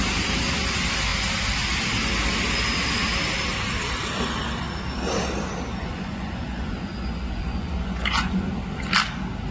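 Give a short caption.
Three-side jar label applicator running.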